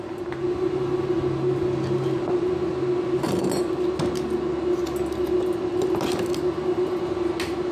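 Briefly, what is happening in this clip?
Stick-welding arc crackling and spitting as an electrode is run along a joint in thin 1.5 mm steel square tube, laid in short stop-start runs so as not to burn through the thin wall. A steady hum runs beneath.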